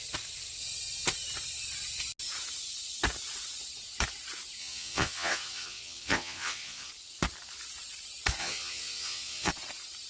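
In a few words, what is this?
chopping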